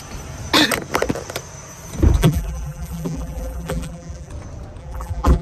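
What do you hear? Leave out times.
A car door being opened and shut as someone climbs out: sharp clicks and knocks, and dull heavy thumps.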